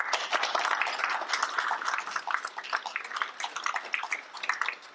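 Audience applause: many people clapping together, thinning out near the end.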